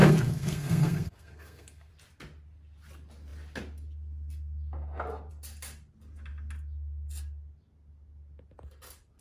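Wheels of a Beta folding tool trolley rolling over wooden decking for about a second, a steady rushing noise. After that, faint clicks and knocks of handling over a low hum.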